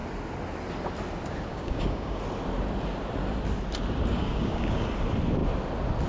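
Wind buffeting the microphone, a heavy low rumble over a steady rushing noise, growing louder about two seconds in.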